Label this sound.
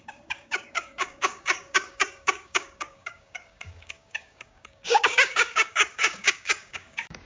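laughter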